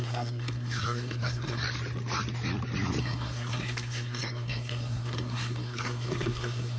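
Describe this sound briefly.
French Bulldog puppies and an adult French Bulldog playing and sniffing, with small whimpers and short yips here and there over a steady low hum.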